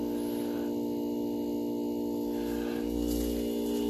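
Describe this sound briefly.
Steady electrical hum from mains-powered equipment, a stack of even tones over a low rumble.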